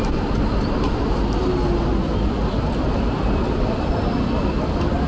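Steady outdoor city street ambience: a continuous low rumble with faint, indistinct voices in the background.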